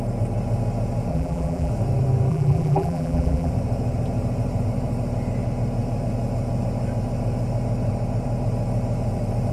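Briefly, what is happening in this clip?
A wheel loader's diesel engine idling steadily, heard from inside its cab.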